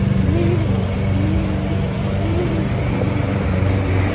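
Steady low motor hum with faint wavering voices in the background.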